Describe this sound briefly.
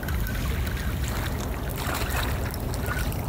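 Steady low rumble of flowing river water, with a few faint clicks.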